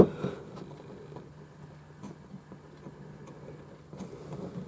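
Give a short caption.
Scattered sharp clicks and knocks of a wooden Japanese block plane being handled as its steel blade and chip breaker are refitted into the wooden body.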